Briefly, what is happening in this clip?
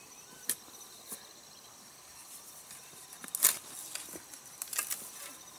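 Insects chirring steadily in the background, with scattered sharp knocks and scrapes.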